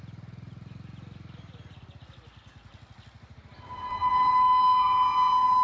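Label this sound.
train horn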